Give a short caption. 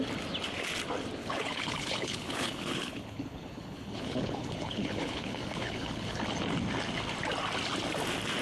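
Water hyacinth being pulled up from a shallow pond by hand: wet leaves and stems rustling and tearing.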